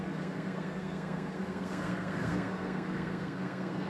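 Motor vehicle engine idling: a steady low hum, with a brief hiss about two seconds in.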